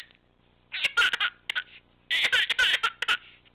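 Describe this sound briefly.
Baby laughing in a run of short bursts.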